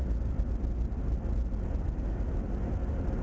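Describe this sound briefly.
Vintage R1–R9 subway train running through an underground station without stopping.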